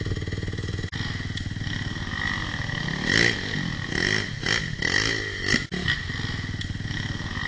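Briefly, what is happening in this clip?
Dirt bike engines.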